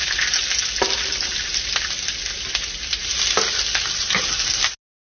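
Sliced red and green bell peppers sizzling as they hit hot oil in a frying pan, with a few sharp ticks of a wooden spatula pushing them off a cutting board and stirring. The sizzle cuts off abruptly near the end.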